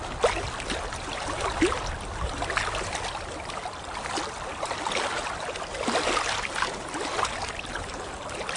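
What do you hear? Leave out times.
River water flowing and lapping, many small splashes coming and going in irregular swells.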